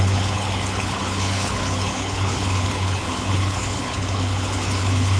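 Engine running steadily with a low hum, easing off a little in the middle.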